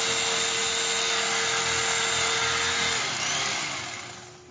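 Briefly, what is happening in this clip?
Corded electric carving knife running, its motor driving the twin reciprocating blades through pick-and-pluck foam.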